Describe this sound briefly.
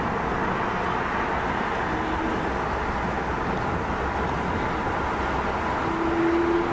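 Steady road noise of cars driving at speed on a highway, a hiss of tyres and rushing air.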